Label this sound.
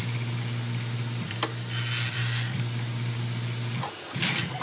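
3D printer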